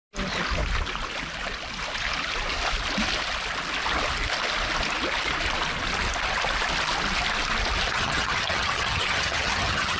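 Water lapping and splashing steadily, a rushing wash flecked with small crackles over a low rumble, after a brief dropout just after the start.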